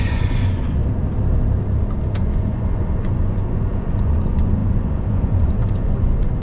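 Tatra Phoenix tipper truck's diesel engine and road noise heard from inside the cab while driving: a steady low rumble.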